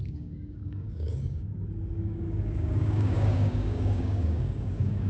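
A motor vehicle's engine rumbling nearby, swelling to its loudest about three seconds in and then easing off. A sharp click comes right at the start.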